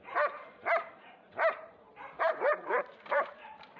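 German Shepherd barking: about seven sharp, fairly high-pitched barks, spaced out at first and then coming in a quicker run in the second half.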